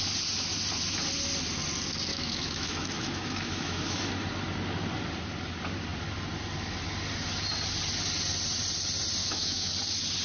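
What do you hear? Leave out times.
Caterpillar backhoe loader's diesel engine running steadily as its bucket digs into a pile of crushed stone, with a hiss that swells and fades.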